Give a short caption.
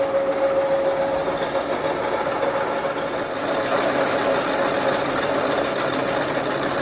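Hardinge Cataract bench lathe taking a facing cut across a metal ring: a low hum and a few light clicks.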